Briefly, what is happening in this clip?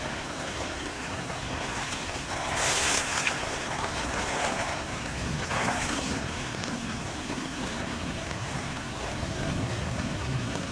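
Asian elephant splashing in a shallow concrete pool, over a steady rush of running water.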